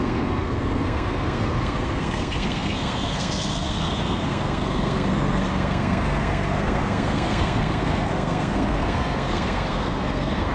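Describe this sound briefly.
Go-kart running at racing speed on an indoor concrete track, its motor note rising and falling through the corners over tyre and wind noise.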